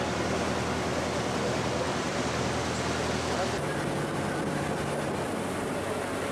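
Motor boat engine running steadily as a low hum under a loud rush of water and wind noise. The mix changes about halfway through.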